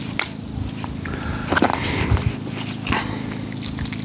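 Plastic canister-filter media basket being handled: one sharp click about half a second in, then fainter clicks and soft wet squishing from the sodden filter sponges and floss.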